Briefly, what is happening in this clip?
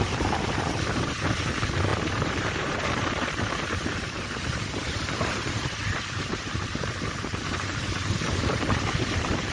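Steady outdoor hiss of wind on the microphone during snowfall, with scattered faint crackles.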